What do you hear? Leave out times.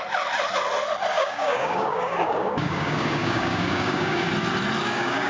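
Drift cars sliding sideways with their engines revving up and down and tyres screeching on the asphalt. The sound changes abruptly several times, jumping from one car's run to another.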